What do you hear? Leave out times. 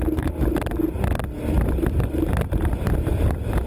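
Alfa Romeo Autodelta 2.5-litre V6 of a historic racing hydroplane running at speed, loud and steady, heard from the bow with wind and water rush over the microphone.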